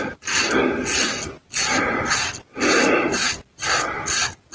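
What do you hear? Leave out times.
Parker Variant adjustable double-edge safety razor, set to 3, scraping through lathered stubble in a rapid series of short strokes, each a brief rasp with a short gap between.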